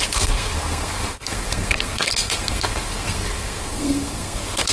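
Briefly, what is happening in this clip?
Clear plastic packaging crinkling and crackling in irregular bursts as squishy toys inside it are squeezed and handled.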